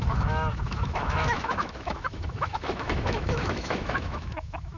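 Chickens clucking and squawking close by, one hen fluttering and flapping her wings, over a low rumble in the first couple of seconds.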